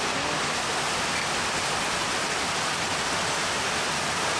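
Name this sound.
waterfall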